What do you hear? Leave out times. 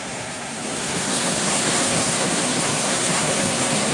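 Waterfall on a mountain creek, a steady rush of falling water.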